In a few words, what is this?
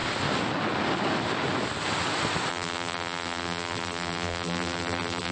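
spray gun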